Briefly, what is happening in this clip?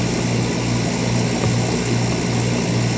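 Steady low electrical or machine hum of room tone.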